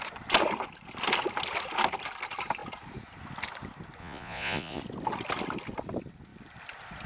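Paddling a Native Watercraft Ultimate 14.5 kayak: the paddle splashes in the water, with scattered knocks and clicks and one sharp knock about half a second in.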